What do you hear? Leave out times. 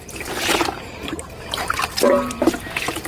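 Water poured from a ladle over the inside of a freshly tinned copper pan and splashing into a bucket in a series of separate pours, as the pan is rinsed. Several sharp metal clinks of the ladle and pan ring out between the pours.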